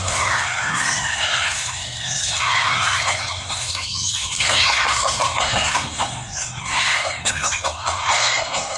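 Chickens clucking and a rooster crowing.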